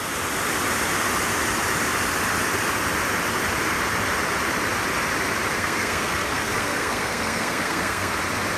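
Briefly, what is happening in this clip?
Waterfall on the Rio Corgo, water rushing in a loud, steady roar.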